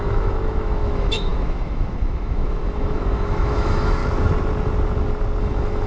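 Yamaha NMAX scooter under way, its engine and drive holding a steady hum under a heavy low rumble of wind on the microphone.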